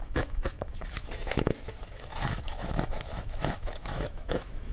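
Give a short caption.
Close-up biting and chewing of powdery ice coated in matcha powder.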